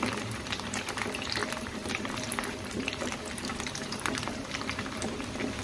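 Breadcrumb-coated kebabs shallow-frying in hot oil: a steady sizzle with many small crackles.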